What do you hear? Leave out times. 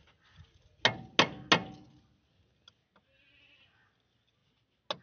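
Repeated hammer blows on a steel bar driving the worn oil seal off a John Deere tractor's front wheel spindle.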